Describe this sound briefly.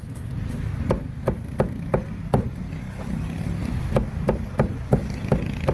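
Cleaver chopping grilled meat on a wooden chopping board.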